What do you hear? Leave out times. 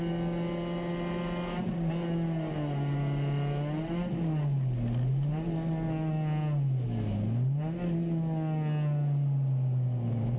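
A Chevy race car's four-cylinder engine, heard from inside the stripped cabin, running hard at high revs.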